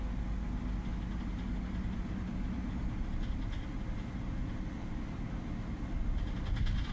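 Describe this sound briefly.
Inside a Solaris Urbino 12 city bus.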